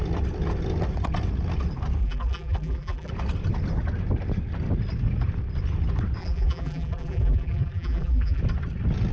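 A horse's hooves clip-clopping on a paved path as it pulls a jaunting car, over a steady low rumble from the cart rolling along.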